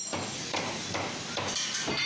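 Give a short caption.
Butcher's meat cleaver chopping mutton leg on a wooden log chopping block: repeated, irregular chops, some with a brief metallic ring.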